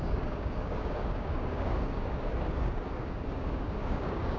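BMW G 310 GS motorcycle under way, its engine and tyre noise nearly buried under wind rushing across the microphone: a loud, steady, dense rushing noise.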